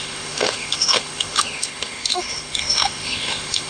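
Close-up chewing and crunching of roasted freshwater crabs: a scattering of sharp, short crunches and mouth clicks. Birds chirp faintly in the background.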